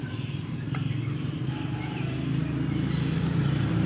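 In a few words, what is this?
vehicle engine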